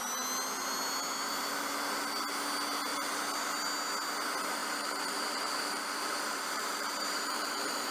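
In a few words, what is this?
electric drill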